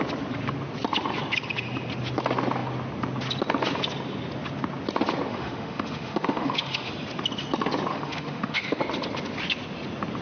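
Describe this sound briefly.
Tennis rally on a hard court.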